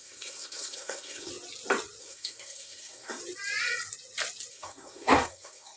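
Hot oil sizzling faintly in a frying pan as fried spinach-coated chicken rolls are lifted out with a wooden spatula. Several sharp knocks of the spatula against the pan sound over it, the loudest about five seconds in and right at the end.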